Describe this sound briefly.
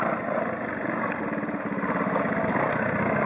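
Classic trials motorcycle engines working up a rocky climb, revs rising and falling as the riders blip the throttle over steps and rocks.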